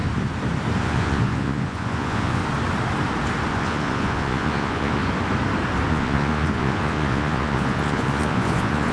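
Steady hum of road traffic from passing cars, mixed with wind buffeting the microphone.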